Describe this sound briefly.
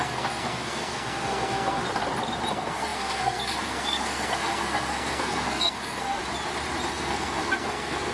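Shantui crawler bulldozer's diesel engine running steadily under load as it pushes sand. The engine note shifts abruptly several times.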